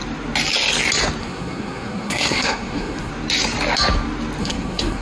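Metal spoon stirring through syrupy apple slices in a stainless steel mixing bowl: about four separate scraping strokes, with sharp clinks of the spoon against the bowl.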